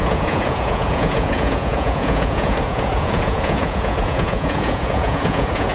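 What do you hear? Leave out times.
Parcel express train of blue ICF high-capacity parcel vans behind an electric locomotive running past at speed, a steady rumble with the wheels clattering rhythmically over the rails.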